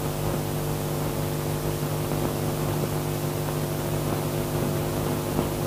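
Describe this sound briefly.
Steady electrical hum with many overtones over a bed of hiss: the background noise of an old 16mm film soundtrack copied to VHS, with a few faint clicks.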